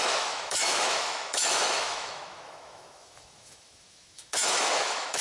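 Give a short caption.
Two strings of three handgun shots fired at steel targets. Each shot is a sharp crack with a long ringing tail.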